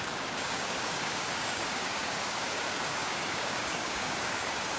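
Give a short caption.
Mountain creek rushing over rocks and small rapids: a steady, even rush of running water.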